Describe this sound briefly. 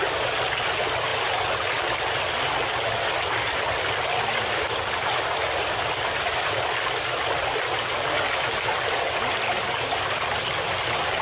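Steady sound of running water, like a flowing stream, even and unchanging throughout.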